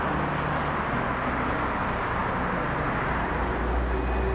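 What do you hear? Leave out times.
Street traffic: a steady wash of passing cars.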